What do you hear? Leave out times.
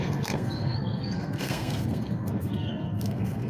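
Scattered soft clicks and scrapes of hands and a small tool working soil around a jade plant bonsai's roots in its pot. A small bird chirps briefly a few times over a steady low background hum.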